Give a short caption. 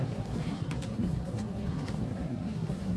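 A steady low rumble with a few faint knocks.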